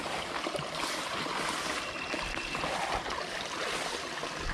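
Creek water running steadily, with one sharp snap about two and a half seconds in.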